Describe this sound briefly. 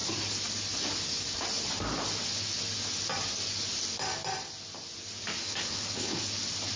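Hamburger patties frying in a skillet, sizzling steadily over a low steady hum. A few sharp knocks and clinks of kitchenware come through it, several in pairs.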